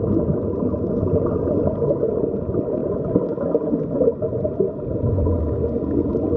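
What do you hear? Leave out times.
Muffled underwater bubbling and rumbling through a camera housing, with air streaming out of Seawalker helmet-diving helmets as steady bubbles; the sound is dull and low with a few faint ticks.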